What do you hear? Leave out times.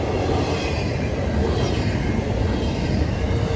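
Double-stack intermodal freight train rolling past close by: a steady, loud rumble and clatter of wheels on rail, with brief faint wheel squeals now and then.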